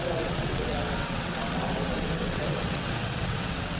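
Small boat's motor running steadily, with voices talking over it.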